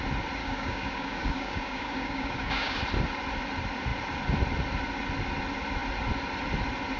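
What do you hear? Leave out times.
Launch-pad ambience: low, irregular wind buffeting on the microphone over a steady hum.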